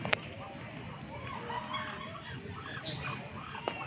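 Busy background of overlapping short calls and chatter from birds and distant voices, with a sharp click about a third of a second in and another near the end.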